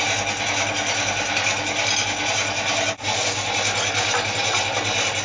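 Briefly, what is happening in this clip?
An old electric grill running with a steady rattling hum.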